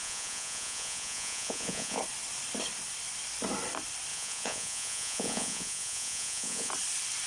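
Cabbage and carrots sizzling in a frying pan with a steady hiss, while a slotted turner and a wooden spatula toss them. From about one and a half seconds in, the utensils scrape and tap against the pan in about ten short strokes.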